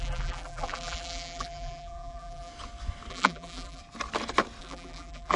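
Rumble and rustle from the camera being handled and moved, under a faint steady tone, then a few light clicks near the end as metal sockets are handled in a socket tray.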